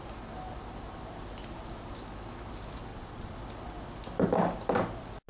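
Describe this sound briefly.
Light scattered clicks of a hex key on a multitool working the bolt of a Shimano SPD pedal's plastic platform adapter.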